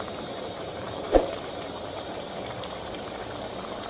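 Rohu fish curry bubbling at a vigorous rolling boil in a kadai over a raised flame, a steady crackling bubble. A single sharp knock sounds about one and a half seconds in.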